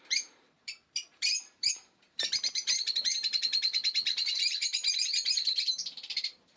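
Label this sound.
lovebird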